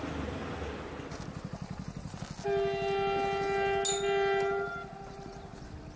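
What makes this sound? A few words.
train horn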